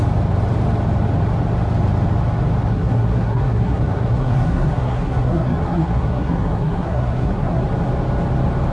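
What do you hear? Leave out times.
Steady drone of a New Flyer Xcelsior XD40 diesel city bus heard from inside the passenger cabin: a low engine hum with road noise, little change throughout.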